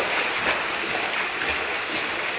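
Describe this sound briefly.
Steady splashing and sloshing of swimming-pool water.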